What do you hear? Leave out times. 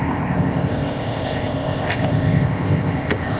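Boat motor running steadily with a low hum, over water and wind noise.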